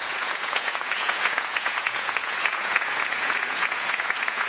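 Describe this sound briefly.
Audience applauding after a short hush.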